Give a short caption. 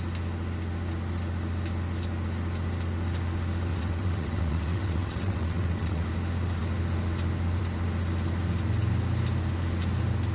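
Stick welding arc crackling steadily as a 7018 electrode burns in.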